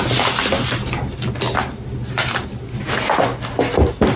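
Sheets of drawing paper being handled and flipped: soft, scattered paper rustles and slides, with a few sharper flicks near the end.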